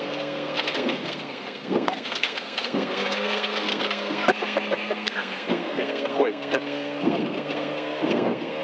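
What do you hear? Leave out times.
Volvo 940 rally car's engine heard from inside the cabin under hard acceleration on a gravel stage. Its pitch climbs and drops repeatedly with gear changes and corners. Loose gravel crackles and clatters against the tyres and underbody throughout.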